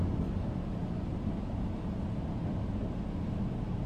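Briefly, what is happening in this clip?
Shanghai Metro Line 4 train running between stations, heard from inside the passenger car: a steady low rumble of wheels on track and running gear.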